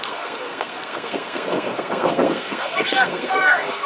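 Distant shouts and calls from players across a rugby league pitch, heard over wind on the microphone, with a sharp knock about a second in.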